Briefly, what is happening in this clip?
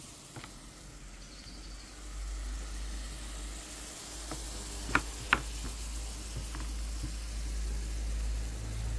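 A knife cuts smoked pancetta on a plastic cutting board, giving a few separate knocks.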